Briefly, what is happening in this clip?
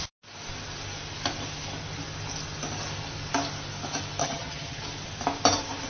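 Batter-coated chicken strips deep-frying in hot oil with a steady sizzle, while a perforated metal skimmer stirs them and knocks against the pan several times.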